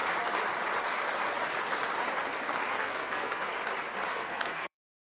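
Audience applauding, a steady patter of many hands clapping that eases off a little, then cuts off suddenly about five seconds in.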